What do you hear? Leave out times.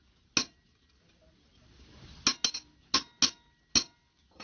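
Hammer blows on a hand impact driver set in a motorcycle brake-disc bolt.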